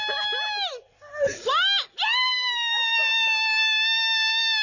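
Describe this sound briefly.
A girl screaming for joy.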